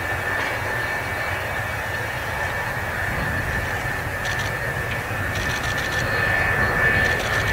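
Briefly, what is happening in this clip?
A distant F-4EJ Kai Phantom II's twin J79 turbojets at low power as the jet rolls out on the runway after landing: a faint, steady high whine. A few short higher calls stand out at times over it.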